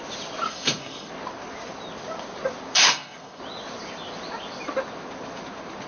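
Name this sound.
chicken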